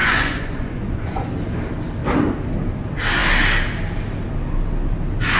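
A person breathing close to the microphone: four short, hissy exhales through the nose, the longest a little past the middle.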